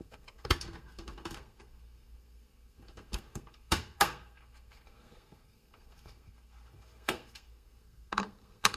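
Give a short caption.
Scattered clicks, taps and knocks of hand work on a car's radiator support: a carbon-fibre cooling plate being fitted into place and its bolts turned with a hand tool. A few sharper knocks stand out.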